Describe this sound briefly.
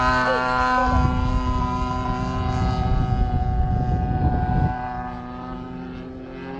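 Radio-controlled model T-28 Trojan flying passes, its engine and propeller giving a steady pitched note.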